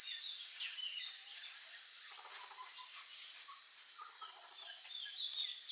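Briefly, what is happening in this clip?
A steady, high-pitched insect drone.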